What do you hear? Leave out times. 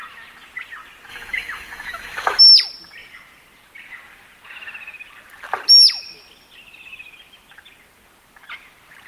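Male musk duck display.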